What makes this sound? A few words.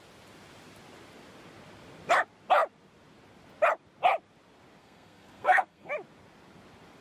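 dog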